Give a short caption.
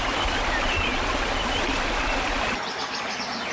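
Outdoor nature ambience: a steady run of high, repeated chirps over a soft background hiss.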